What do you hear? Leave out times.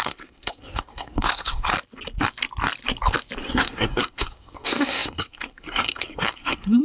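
Close-miked eating of ramen noodles.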